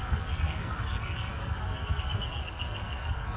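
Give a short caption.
Outdoor summer ambience: wind buffeting the microphone as a steady low rumble.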